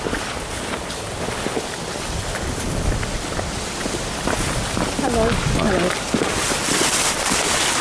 people walk past on path